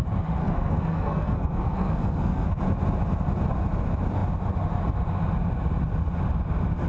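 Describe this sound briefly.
A motor vehicle driving along a road: a steady low engine drone mixed with road noise, unchanging throughout.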